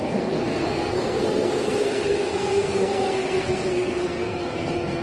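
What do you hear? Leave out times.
A Tokyu 5050 series electric commuter train arriving and braking into the platform.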